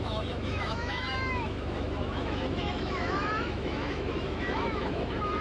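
River passenger boat's engine running steadily under continuous passenger chatter, heard from inside the covered cabin.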